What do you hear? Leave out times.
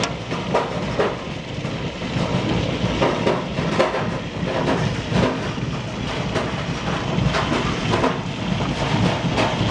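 Hailstones pelting down hard surfaces in a heavy hail storm: a loud, dense, steady clatter of countless small impacts.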